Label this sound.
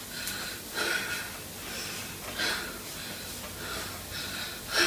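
breathing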